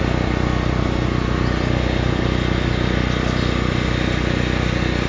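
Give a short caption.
An engine running steadily at an even speed: a constant hum that holds without change.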